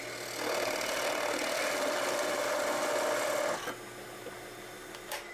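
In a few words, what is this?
drill press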